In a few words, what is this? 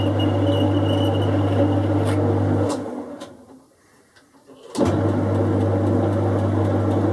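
lathe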